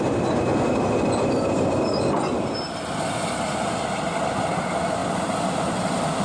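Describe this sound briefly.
A train moving through a station: a diesel locomotive's engine running and passenger coaches rolling past, with wheel squeal.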